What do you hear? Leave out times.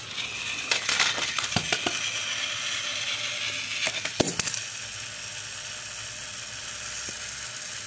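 Plastic toy trains being handled, with scattered small clicks and rattles of the engines against each other and the track.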